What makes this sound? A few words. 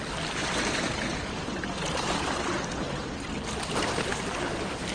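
water waves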